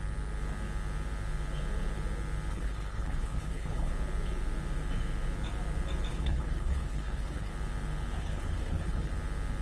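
Steady electrical buzz over a low mains hum, unchanging throughout, with a few faint ticks.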